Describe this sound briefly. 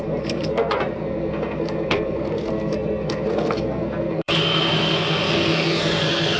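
Heavy-equipment engine running steadily under many irregular metal clanks, clicks and squeaks from machinery being loaded onto a lowboy trailer.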